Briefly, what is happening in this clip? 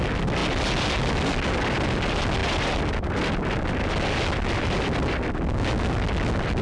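Wind buffeting the camera microphone.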